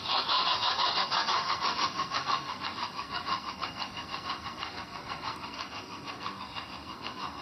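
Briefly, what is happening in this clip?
Model train rolling slowly past, its metal wheels clicking in a steady rhythm over the rail joints.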